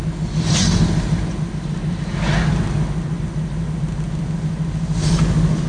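Van driving along a road, heard from inside the cabin: a steady low engine drone and road rumble, with three brief louder whooshes, about half a second in, midway and later on.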